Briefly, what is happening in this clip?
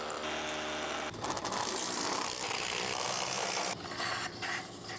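Cordless drill boring a hole into a concrete slab for a Tapcon concrete anchor: a loud grinding chatter over the motor's steady whine.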